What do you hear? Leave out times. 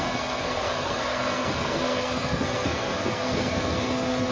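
Volvo tracked excavator's diesel engine running with the hum of its hydraulics as it swings and lowers a load.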